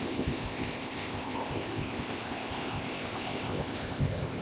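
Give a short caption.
Steady outdoor rushing noise with an uneven, gusty low rumble: wind buffeting the microphone over open-air street ambience.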